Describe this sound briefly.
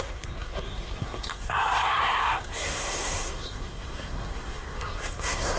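Eating sounds.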